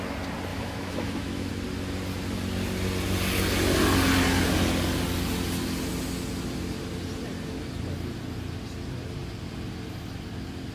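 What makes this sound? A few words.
motor vehicle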